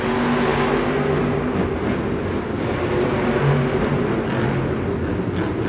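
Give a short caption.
Monster truck's supercharged V8 engine revving hard and easing off over and over as the truck drives across the dirt.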